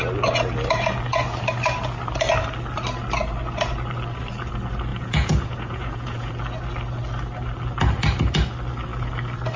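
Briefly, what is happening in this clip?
A metal spoon clinking and scraping against a pot and can while stirring food.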